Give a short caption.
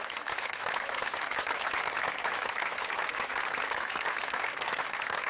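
Crowd applauding.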